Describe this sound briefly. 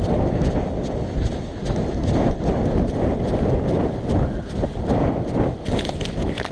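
Footsteps of a person running on grass and a dirt path, a rhythmic thudding, over a heavy rumble of wind and motion on the microphone.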